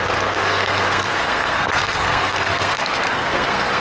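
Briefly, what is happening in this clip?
Steady rushing noise of a bicycle ride on a concrete road: wind on the microphone mixed with tyre rolling noise.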